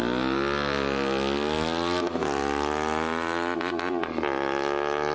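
Sport motorcycle with an aftermarket Akrapovic dual exhaust accelerating hard away, its exhaust note rising. The note breaks and drops about one and a half seconds in and again around three and a half seconds in, as it shifts up through the gears.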